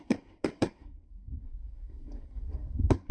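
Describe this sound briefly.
Gunshots from one shooter working through a practical shooting stage, about thirty in all. They come mostly as quick pairs and short strings, with brief pauses between groups of targets.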